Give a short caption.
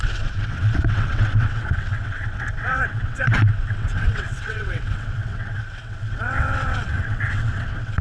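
Wind buffeting an outdoor camera microphone in gusts.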